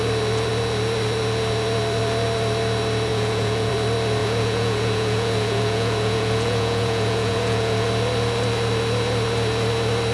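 A steady hiss and low hum with one held, slightly wavering mid-pitched tone above it. It cuts off suddenly just before the end.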